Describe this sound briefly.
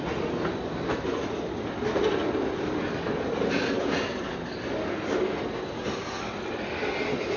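Railroad cars of a passing train rolling by, wheels clattering over the rail joints, with brief high wheel squeals now and then.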